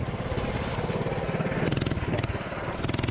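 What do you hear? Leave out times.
Performance mini bike's small engine running as it is ridden, revving up and easing off again and again.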